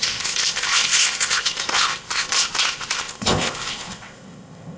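Magic: The Gathering booster pack wrapper crinkling and crackling as it is torn open and pulled apart by hand, a dense run of sharp crackles that dies away about three seconds in.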